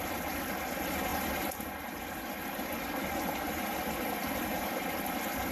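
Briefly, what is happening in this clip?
A small creek running over rocks: a steady, even rushing of water.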